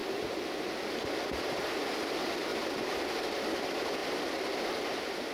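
Steady rolling noise of a train's wheels on the rails, heard from on board, with a couple of faint knocks about a second in. No horn sounds.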